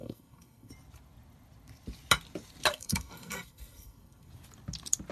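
Glass bottles and jars being handled on a table, knocking and clinking against each other. A cluster of about four clinks comes around the middle, and two more near the end.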